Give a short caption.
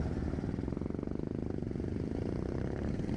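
Many Royal Enfield motorcycles running at low speed together in a packed group, a steady mix of engine sound with no single bike standing out.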